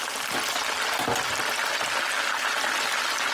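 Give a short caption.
Crinkle-cut fries deep-frying in a pan of hot oil.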